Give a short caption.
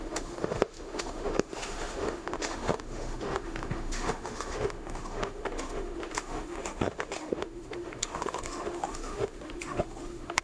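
Crushed coloured ice being bitten and chewed, a dense, continuous run of crisp crunching and crackling. A steady low hum runs underneath.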